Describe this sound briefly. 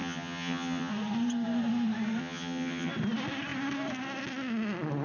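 Citroën C3 WRC rally car's turbocharged four-cylinder engine revving hard as the car drives past. The engine note climbs and drops again and again as the driver works the throttle and gears.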